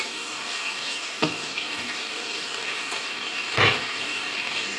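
Lemon garlic butter sauce with honey sizzling and bubbling in a pot, a steady crackling hiss. Two sharp knocks cut through it, the louder one about three and a half seconds in.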